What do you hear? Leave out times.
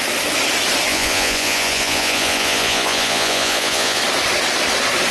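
A small mountain stream running over rocks: a steady, even rush of water.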